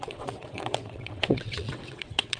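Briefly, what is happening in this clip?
Wooden animal-drawn cart rolling along a rough road, its planks and frame rattling and knocking irregularly over a low rumble.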